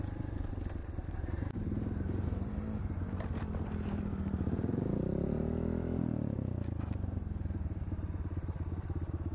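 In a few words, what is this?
dirt bike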